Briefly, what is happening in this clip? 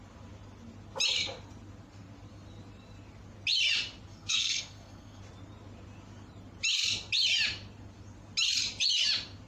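Oriental magpie-robin calling in short bursts with pauses between.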